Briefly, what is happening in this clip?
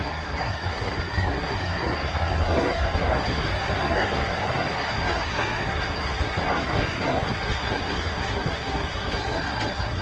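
Korail diesel locomotive hauling a Mugunghwa passenger train past, its engine giving a deep steady rumble over the rolling noise of the train.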